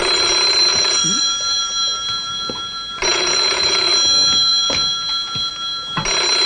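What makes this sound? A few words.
telephone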